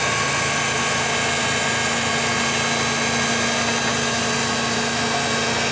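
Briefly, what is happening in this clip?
CNC milling machine's spindle running steadily while an end mill cuts into a bubinga wood block: a constant machine hum with a few held tones over the hiss of the cutting.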